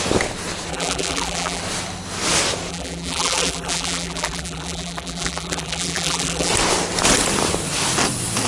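Fishing tackle being handled: a run of short rasping, zip-like swishes and rubs, irregularly spaced about a second apart.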